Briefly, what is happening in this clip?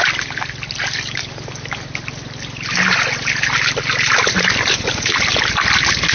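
Muddy water splashing and sloshing in irregular bouts.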